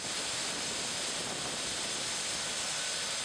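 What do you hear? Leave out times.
Geothermal power plant machinery humming steadily.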